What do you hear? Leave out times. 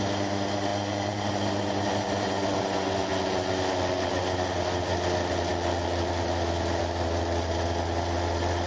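80cc motorised bicycle engine running under way.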